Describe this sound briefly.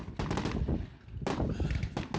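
Aerial fireworks bursting in the sky.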